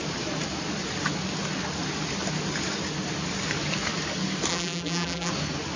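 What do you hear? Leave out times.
Motor cruiser's engine running at low speed, a steady low hum.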